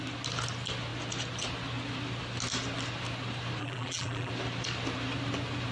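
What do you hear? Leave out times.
Eating sounds at close range: a scattering of short clicks and smacks from chewing and handling food with the fingers, over a steady low hum.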